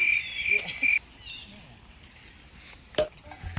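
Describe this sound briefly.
Insect chirping.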